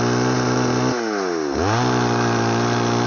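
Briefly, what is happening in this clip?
Stihl 038 Magnum two-stroke chainsaw running at high revs while cutting firewood.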